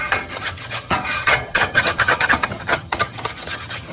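A hand-held scrubber rasping back and forth over metal spatulas lying on a wet, steaming griddle, in quick irregular scraping strokes several times a second. The steam is loosening the stuck-on sugary sauce.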